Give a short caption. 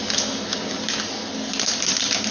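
Scattered sharp clicks and taps of a utensil against a steel bowl of raw mutton being seasoned with turmeric and spice powder.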